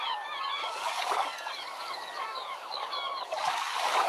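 A flock of birds calling, many short overlapping chirps and honks, with two louder rushing, splashing noises, one about a second in and a longer one near the end.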